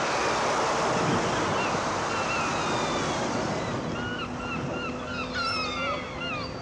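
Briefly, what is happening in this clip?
Wind and distant surf on an open beach.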